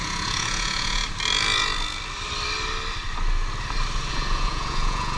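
Motorbike engine running steadily while riding along a road, with a constant rush of wind noise.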